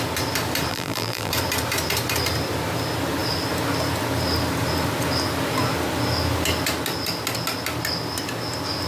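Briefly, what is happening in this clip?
Wire balloon whisk beating gram flour and water batter in a ceramic bowl.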